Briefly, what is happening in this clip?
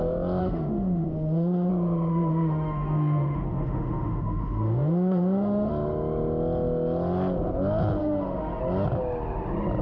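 Porsche convertible's engine revving up and down hard several times as the car is thrown around a track, holding steady between the climbs, with tyres squealing at times.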